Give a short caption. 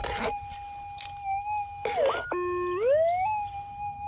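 Minelab GPX pulse-induction gold detector holding its steady threshold tone.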